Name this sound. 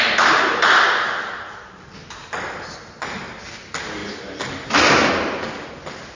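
table tennis ball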